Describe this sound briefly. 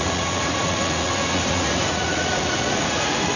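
Steady roar of the Falls of Falloch waterfall, water pouring over a rock ledge into the pool below.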